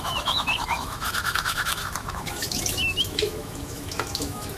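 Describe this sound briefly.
Toothbrush scrubbing teeth.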